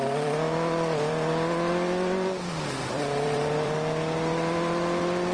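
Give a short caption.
Onboard sound of a Lotus 61 single-seater racing car's engine driven hard round a lap: the note rises under acceleration and falls on lifting off.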